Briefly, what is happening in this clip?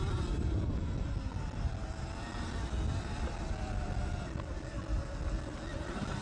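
Sur-Ron L1E 60-volt electric dirt bike riding a rocky dirt trail. The motor's whine rises and falls with the throttle several times, over heavy wind rush on the microphone and tyre noise.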